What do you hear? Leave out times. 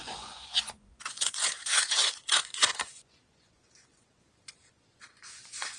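Paper scraps being torn and rustled, with metal tweezers clicking and pressing the pieces onto a journal page. It comes in irregular bursts of crackly handling noise, with short quiet gaps between them.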